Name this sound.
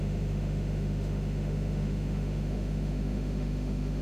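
aquarium pump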